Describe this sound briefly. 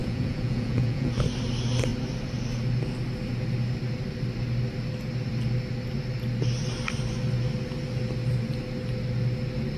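A steady low mechanical hum with a faint steady higher tone above it, broken by three sharp clicks spread through it.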